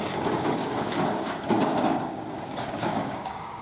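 Eicher tractor running in a harvested wheat field, its engine noise mixed with irregular clattering; the sound drops off near the end.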